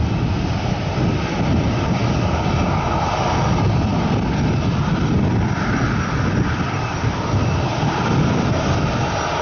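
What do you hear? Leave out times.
Jet engine noise of Airbus airliners with CFM56 engines.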